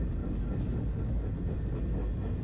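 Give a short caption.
Freight train cars rolling past at close range: a loud, steady rumble of steel wheels on rail, with faint high steady tones over it.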